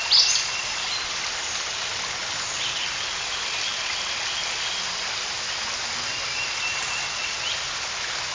Soundscapes > Nature
Field recording of a small stream on a woodland trail. Used a Sony PCM A10.